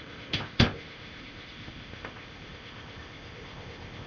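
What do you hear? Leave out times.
Chef's knife striking a wooden chopping board while cutting garlic cloves.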